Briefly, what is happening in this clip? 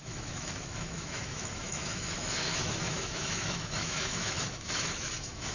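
Gas stove burner flame hissing under chicken gizzards on a wire roasting grate, with the meat sizzling.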